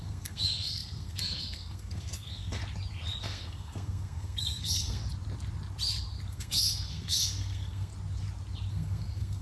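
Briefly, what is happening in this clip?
Small birds chirping faintly: a dozen or so short, high chirps in irregular clusters, over a steady low hum.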